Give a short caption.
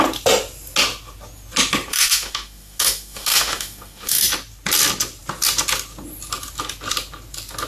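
Wrench clicking and clinking on a 10 mm nylon-insert lock nut and the cart's wheel bracket as the nut is worked off a turn at a time.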